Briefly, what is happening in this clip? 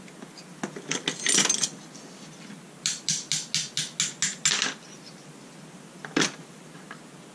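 Small steel parts of an old spring balance clicking and clinking as it is taken apart by hand.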